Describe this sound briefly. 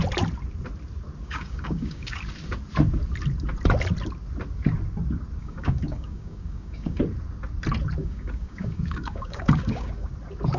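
Water sloshing and slapping against a small boat's hull.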